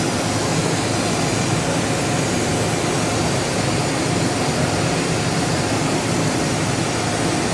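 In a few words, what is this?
machine spindle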